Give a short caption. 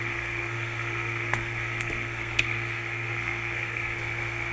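Steady machine hum and hiss.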